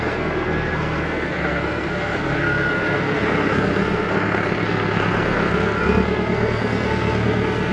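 Massey Ferguson tractor's diesel engine running as its front loader works, lifting a bucket of manure. The engine comes under more load about a second in and stays there, with a thin whine riding over it.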